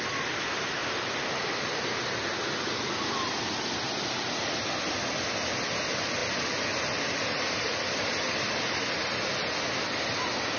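Steady rushing of a tall waterfall, an even hiss of falling water with no pauses.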